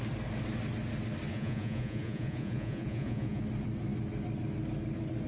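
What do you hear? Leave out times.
1970 Chevelle SS 454's big-block V8 running as the car rolls slowly past, a steady low exhaust note with no revving.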